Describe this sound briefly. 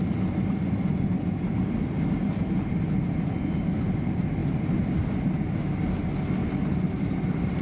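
Cabin noise inside a Boeing 767-300 rolling slowly on the ground after landing, its twin jet engines at idle. It is a steady low hum with a thin high whine over it, unchanging throughout.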